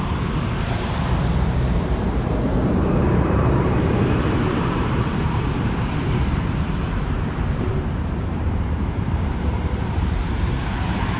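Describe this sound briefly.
Steady road traffic on a busy multi-lane city road, cars and motorbikes passing on wet asphalt.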